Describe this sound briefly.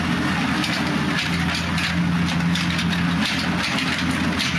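Case backhoe's diesel engine running steadily, with gravel crunching and clicking as the bucket scrapes through it.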